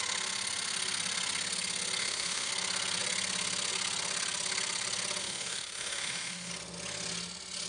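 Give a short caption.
Scroll saw running with a steady hum, its reciprocating blade sawing through thin dark hardwood stacked on pine.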